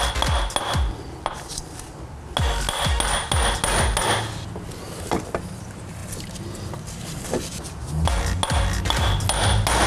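A hammer striking the end of a new CV axle to drive it into the transmission until its snap ring seats. The blows come in three runs of quick strikes, a few a second, each with a metallic ring.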